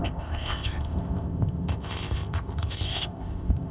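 Someone sipping and gulping Kool-Aid from the rim of a plastic cup, with two louder slurps about two and three seconds in and small mouth and swallowing clicks between them. A steady low rumble runs underneath.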